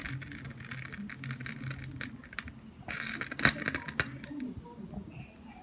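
Crackling and sizzling with small sharp pops, in two stretches, the second with the sharpest pops: a candle flame burning down at the water's surface in a glass, water boiling off where it meets the flame.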